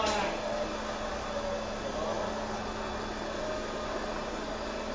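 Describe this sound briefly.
HiClean HC50B walk-behind scrubber-dryer running, its brush and vacuum suction motors giving a steady hum with a constant low tone as it scrubs and squeegees the floor dry.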